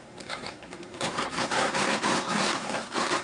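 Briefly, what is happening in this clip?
Bread knife sawing through the crisp rice-flour crust of a tiger bread loaf.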